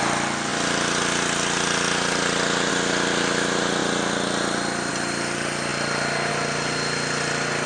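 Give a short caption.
Honda GCV190 single-cylinder engine of a Simpson 3000 psi gas pressure washer running steadily under load, over the hiss of high-pressure water spraying from a surface cleaner onto concrete.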